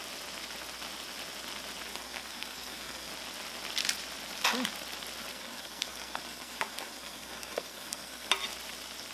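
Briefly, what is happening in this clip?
Ramyun broth coming to the boil in a metal pot on a tabletop burner: a steady bubbling hiss.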